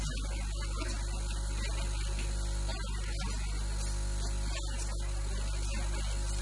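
Steady electrical mains hum with a faint hiss of static.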